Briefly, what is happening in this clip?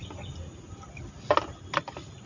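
A metal spoon clicking and scraping against a plastic food container during eating, in irregular small clicks, over a low steady background rumble.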